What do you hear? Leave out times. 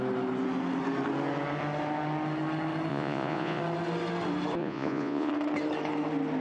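Toyota Eagle Mk III IMSA GTP race car's 2.1-litre turbocharged four-cylinder (3S-GTM) at racing speed.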